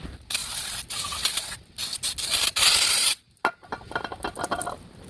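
Aerosol brake cleaner spraying onto an aluminium cylinder head in two long hissing bursts, degreasing it, followed by quieter spraying and rubbing.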